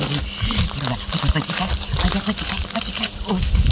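A young puppy making short, low vocal sounds as it plays, with small crunches of gravel in between.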